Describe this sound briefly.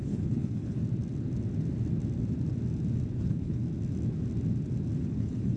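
Boeing 737-800's jet engines at takeoff power heard from inside the cabin: a steady, loud low rumble through the takeoff roll, liftoff and initial climb.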